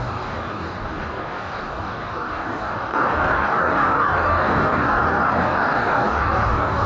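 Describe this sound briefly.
Steady road-traffic noise heard while riding a bicycle along a roadside cycle path, an even rushing hiss with a low rumble.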